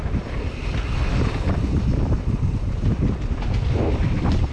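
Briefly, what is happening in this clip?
Wind buffeting a helmet or handlebar action camera's microphone during a downhill mountain-bike run, a heavy steady rumble with many short knocks and rattles from the bike and tyres going over the trail.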